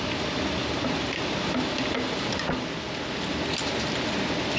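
A trim tool prying and working a Toyota 1GR-FE engine's camshaft timing oil control solenoid, still held by its O-rings, out of its bore. The tool clicks and taps against metal and plastic at irregular moments, with one heavier knock about halfway through, over a steady background hiss.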